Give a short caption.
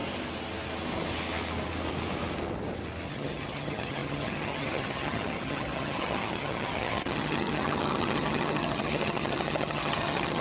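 Turbine-powered Bell helicopters, a Bell 206L LongRanger and a Bell 407, taking off and climbing away overhead: steady rotor and turboshaft engine noise.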